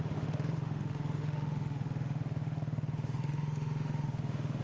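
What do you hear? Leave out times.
ATV engines pushing through deep mud and water.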